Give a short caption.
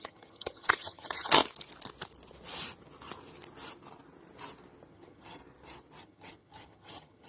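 Cardboard phone packaging handled by hand: a sleeve sliding off a box, with tearing and crinkling of paper or plastic wrap and scraping, and irregular sharp taps and knocks as the boxes are set down on the table.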